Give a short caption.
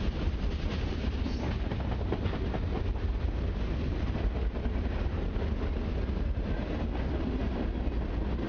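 Freight cars of a long mixed train (covered hoppers, a lumber-loaded flatcar, tank cars) rolling past close by: a steady, dense rumble and clatter of steel wheels on the rails.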